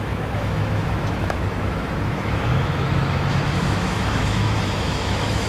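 Supercharged V10 of a G-Power Hurricane RS BMW M5 running at low speed as the car drives away, a steady low engine rumble.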